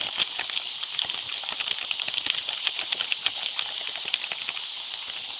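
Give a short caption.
Pot of onions cooking on a portable gas stove.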